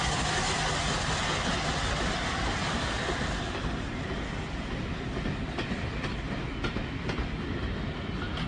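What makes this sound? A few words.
steam train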